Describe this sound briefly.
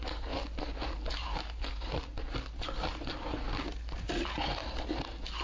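Frozen shaved ice crunching as it is chewed and handled close to a clip-on microphone. It makes a dense, continuous run of crisp crackles and crunches.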